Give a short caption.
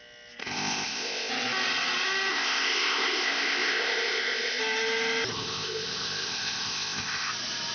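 Corded electric drill boring anchor holes into a concrete garage floor through the holes of a steel winch mounting plate.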